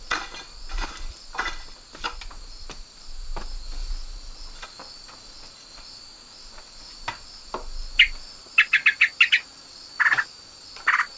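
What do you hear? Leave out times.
Steady, high-pitched drone of jungle insects, pitched at two levels.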